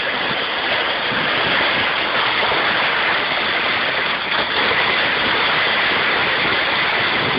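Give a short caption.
Truck engine running steadily under a constant rushing noise, the sound of concrete equipment at work during a foundation pour.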